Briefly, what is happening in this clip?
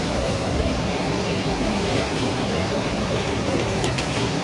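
Floodwater of a river in spate rushing past: a steady, even noise of fast-moving water.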